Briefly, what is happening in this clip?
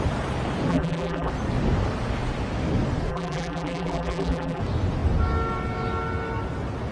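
Steady rushing wind noise with a deep rumble from a fast-flying FPV drone's onboard camera.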